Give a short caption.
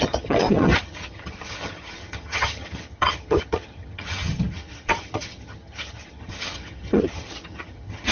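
Push broom sweeping dry debris across a hard kitchen floor in short, irregular strokes, with scattered bits clicking as they are pushed along.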